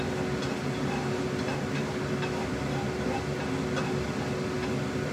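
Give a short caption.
Steady hum of a kitchen fan, with one constant tone, and a few faint light clicks scattered through it.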